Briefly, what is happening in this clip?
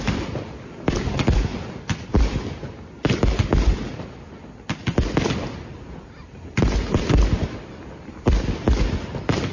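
Aerial fireworks display.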